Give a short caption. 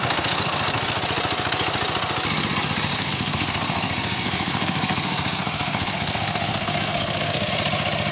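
A small engine running steadily, its tone shifting a few times along the way.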